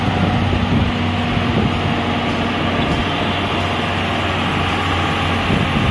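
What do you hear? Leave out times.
Tata Hitachi EX200 LC crawler excavator's diesel engine running under load as the machine climbs onto a truck's flatbed.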